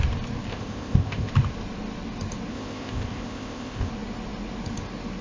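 A few computer keyboard keystrokes in the first two seconds, then a single click about four seconds in.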